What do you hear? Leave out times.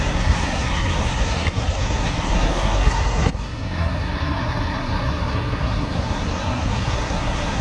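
JFK AirTrain car running along its guideway.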